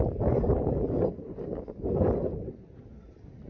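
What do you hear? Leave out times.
Wind buffeting the microphone.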